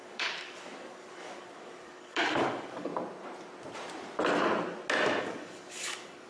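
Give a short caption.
Screwdriver, screws and tools handled on a wooden workbench while screws are taken out of a microwave oven's metal back panel: irregular knocks, clicks and short scrapes over a faint steady hum.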